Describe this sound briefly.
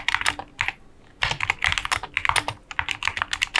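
Fast typing on an Epomaker SK64S mechanical keyboard with lubed Gateron Black linear switches: a quick, steady run of keystrokes.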